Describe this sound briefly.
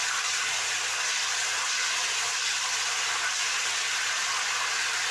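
Ginger-garlic paste and cumin seeds sizzling in hot oil in a nonstick wok.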